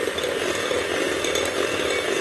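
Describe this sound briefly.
Electric hand mixer running, its beaters working an egg into a creamed butter-and-brown-sugar batter in a glass bowl.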